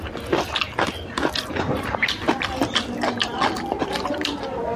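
A person chewing a mouthful of fatty mutton curry and rice, with irregular lip smacks and mouth clicks several times a second.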